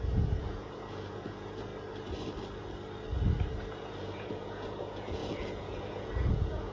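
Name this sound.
hum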